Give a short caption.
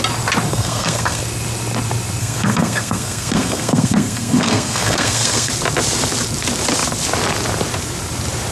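Spacesuit helmet being lowered and fitted onto the suit's neck ring.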